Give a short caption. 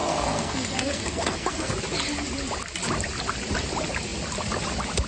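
A packed crowd of carp and koi thrashing and gulping at the water surface for food: constant splashing with many short sucking pops and slurps.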